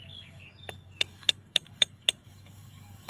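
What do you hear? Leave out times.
Machete blade striking bamboo sticks while a ground snare is built.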